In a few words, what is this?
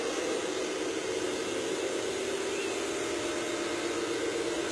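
RC truck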